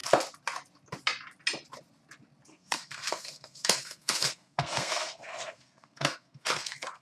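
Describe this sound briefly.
A cardboard box of trading-card packs being torn open and the card-pack wrappers crinkled and ripped: a busy run of sharp crackles and tearing bursts.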